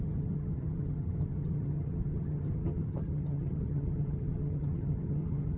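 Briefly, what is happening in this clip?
Steady low rumble inside the cabin of a Boeing 787-9 airliner, with no rise or fall in level.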